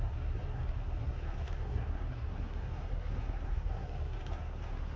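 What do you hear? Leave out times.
Low, steady rumble of a vehicle driving slowly over rough dirt ground.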